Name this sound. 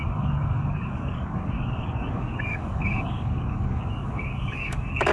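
fish splashing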